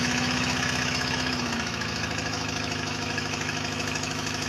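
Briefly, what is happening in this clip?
Toyota 3K four-cylinder engine idling with a pinging from a deteriorated spark plug that needs replacing.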